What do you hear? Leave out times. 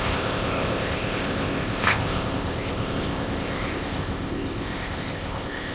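Insects droning steadily at a high pitch.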